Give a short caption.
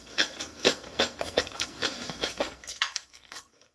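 Close-miked eating sounds: a wooden spoon scraping and knocking against a ceramic bowl and soup pot, with chewing in between.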